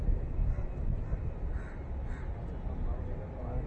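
Crows cawing, two calls about two seconds in, over a low steady outdoor rumble.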